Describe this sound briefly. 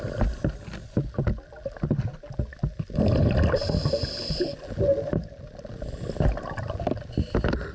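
Scuba diver breathing underwater through a regulator.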